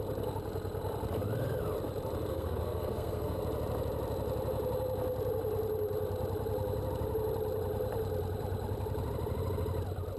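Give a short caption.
Motorcycle engine and wind noise heard from the rider's seat as the bike slows.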